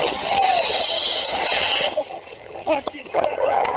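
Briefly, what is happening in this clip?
Model rocket motor igniting and burning.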